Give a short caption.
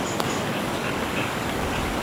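Footsteps rustling and crackling through dry bracken and leaf litter, with short high bird calls over them.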